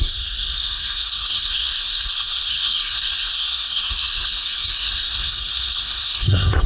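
Loud cicada chorus: a steady, high-pitched shrill drone. Near the end, about a second of low rumbling and knocks on the microphone.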